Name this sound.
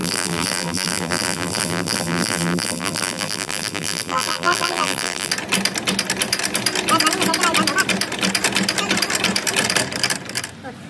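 lathe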